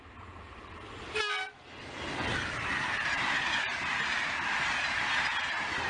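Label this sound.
train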